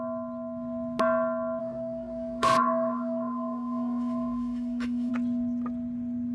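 Large hanging temple bell struck three times, about a second and a half apart, each strike ringing on in a deep, steady hum with higher overtones that slowly fades.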